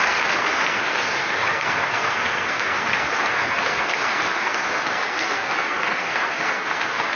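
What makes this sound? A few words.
applause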